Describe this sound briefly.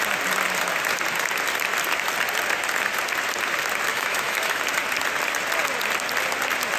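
Football stadium crowd applauding, thousands of hands clapping together with voices mixed in.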